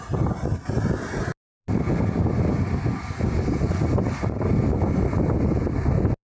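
Old wooden-bodied electric tram running along its street tracks: a steady, loud running rumble of the car and its wheels on the rails. The sound drops out briefly about a second in.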